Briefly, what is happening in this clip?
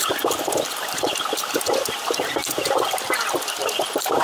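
Giant panda chewing a fresh bamboo shoot.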